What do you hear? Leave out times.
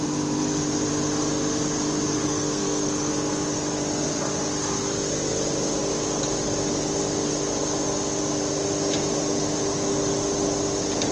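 Grain-mill machinery running in a plant that looks like a rice mill: a steady mechanical hum made of several steady tones.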